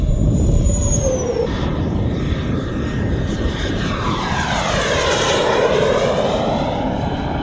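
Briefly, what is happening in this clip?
Turbine engine of a radio-controlled scale jet flying past with a steady whine.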